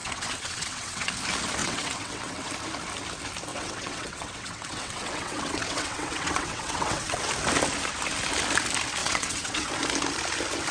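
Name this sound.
water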